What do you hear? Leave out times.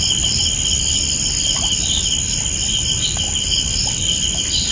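Night insect chorus: crickets chirping in fast pulses at a couple of pitches over a steady high-pitched trill.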